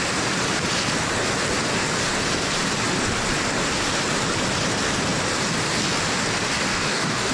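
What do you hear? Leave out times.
Whitewater of a river in flood rushing and churning in big waves around a kayak, heard from a camera on the boat, with a steady loud wash of water and spray.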